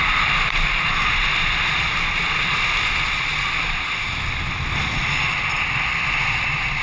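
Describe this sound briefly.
Kiteboard planing fast across choppy water: a steady rush of water and wind, with a few sharp knocks from chop or spray hitting the camera.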